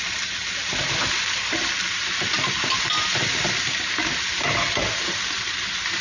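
Sliced red capsicum and onion sizzling steadily in a frying pan as a wooden spoon stirs them, with a few sharp knocks of the spoon against the pan about two and a half and four and a half seconds in.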